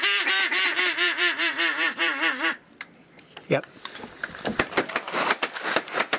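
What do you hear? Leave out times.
Ducks quacking and honking: a fast chatter of calls.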